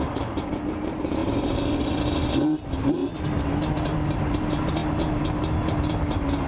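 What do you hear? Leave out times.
Yamaha Banshee ATV's twin-cylinder two-stroke engine running under way on a single 2-into-1 carburettor conversion being tuned. It holds a steady throttle.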